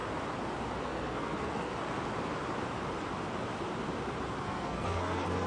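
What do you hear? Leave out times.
A steady rushing noise that swells slightly with a low hum.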